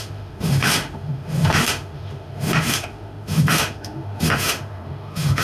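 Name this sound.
knife chopping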